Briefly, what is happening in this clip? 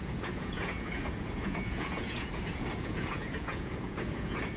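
Freight train tank cars rolling past close by: a steady low rumble of steel wheels on rail, with clicking and clacking as the wheels cross rail joints.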